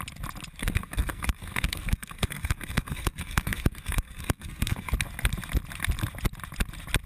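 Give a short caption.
Steady rhythm of thumps and knocks from a GoPro in a harness on a running American Staffordshire Terrier, jolted with each stride, over a low rumble of handling and wind noise.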